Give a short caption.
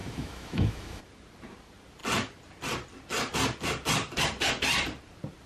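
Cordless drill driving a screw through a plywood French cleat into OSB wall sheathing.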